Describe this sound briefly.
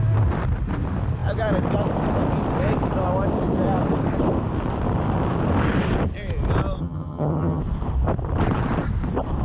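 Loud wind rushing over a body-worn camera's microphone under an open parachute canopy, a steady roar with brief dips. Indistinct voices come through the wind now and then.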